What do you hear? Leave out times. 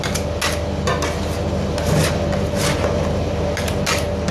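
Two metal scrapers scraping, chopping and tapping on the steel plate of a rolled-ice-cream freezer as the cream base is mixed and spread while it freezes.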